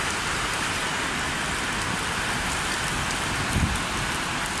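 Heavy rain pouring steadily onto a brick-paved yard, a dense even hiss, with one brief low thump about four seconds in.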